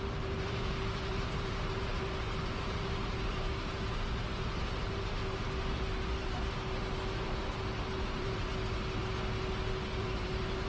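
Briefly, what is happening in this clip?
Ashok Leyland bus diesel engine running at steady cruise, heard from the driver's cabin beside the engine cover: a constant low drone with a steady whine over tyre and road noise.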